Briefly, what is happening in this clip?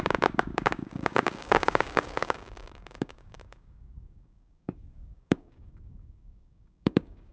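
Consumer firework batteries (cakes) firing.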